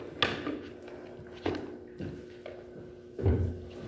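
A few faint knocks and clacks of things being handled at a wooden pulpit, with a louder, deeper thump near the end as the pulpit is left. A faint steady room hum sits underneath.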